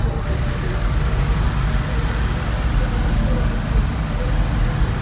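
Car engine idling steadily, heard close up in the open engine bay, with a brief click right at the start.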